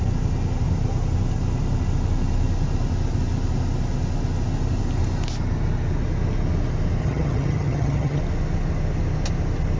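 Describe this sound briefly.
MAN TGS truck's diesel engine idling steadily at about 750 rpm, heard inside the cab, with the air-conditioning blower running on setting 4.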